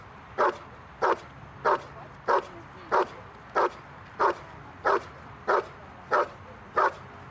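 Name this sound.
dog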